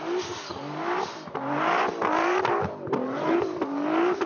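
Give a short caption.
Nissan GT-R R35's tuned twin-turbo V6 revving hard as the car slides round in donuts in deep snow.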